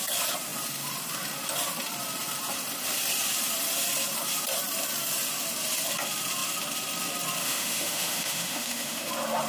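Bakmi egg noodles sizzling in a hot wok as they are stir-fried. A metal spatula clinks and scrapes against the pan a few times.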